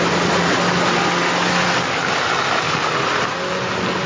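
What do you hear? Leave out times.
Land Rover Defender 90 P300's turbocharged four-cylinder petrol engine revving.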